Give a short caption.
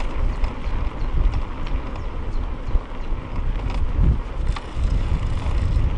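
Mountain bike riding over a trail: wind buffeting the microphone over the rolling rumble of the tyres and the bike rattling.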